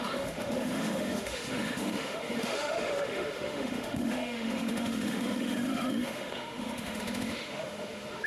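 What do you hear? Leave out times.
Enduro motorcycle engine revving in bursts on a steep climb, under spectators' chatter and shouting.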